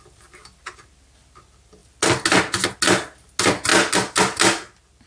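Chef's knife chopping garlic finely on a plastic cutting board: a quick run of about ten sharp knocks, about four a second, starting about two seconds in.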